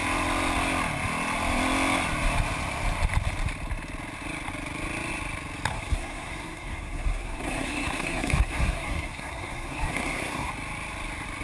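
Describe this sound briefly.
Dirt bike engine revving up and falling off again and again as the bike is ridden hard along a rough trail, with knocks and rattles from the bike over the bumps.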